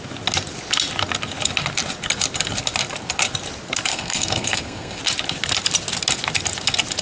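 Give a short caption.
Irregular small clicks and metallic rattles of an 80 mm Noctua fan.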